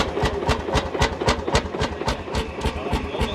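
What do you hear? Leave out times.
Vintage tractor engine starting and running, each firing stroke heard as a separate beat.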